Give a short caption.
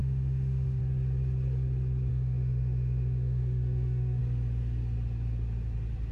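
Car engine and road noise heard from inside the moving car. A steady engine hum dips briefly.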